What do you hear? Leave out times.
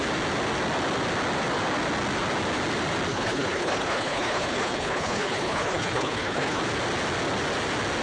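Steady rush of wind and road noise on a motorcycle-mounted camera's microphone as a Ducati Scrambler cruises at speed, with no changes in pace.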